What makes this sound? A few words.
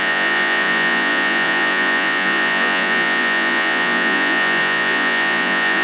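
room noise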